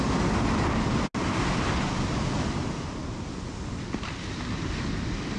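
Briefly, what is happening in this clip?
Ocean surf breaking and washing up the beach, with wind rumbling on the microphone.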